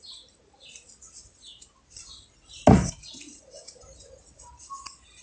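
A single dull knock about three seconds in, against faint, very high ticks and chirps.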